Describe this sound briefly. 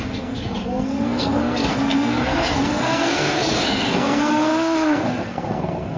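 Audi Sport quattro S1 rally car's turbocharged five-cylinder engine revving hard while sliding on a dirt track.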